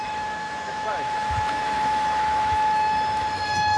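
Bondi Beach shark alarm sounding one steady, unbroken tone, the signal for surfers and swimmers to leave the water because a shark has been sighted.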